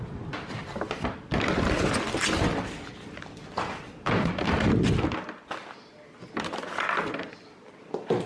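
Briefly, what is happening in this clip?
Rustling and knocks from a paper takeaway bag and drink cups being handled, in several loud bursts with quieter gaps between.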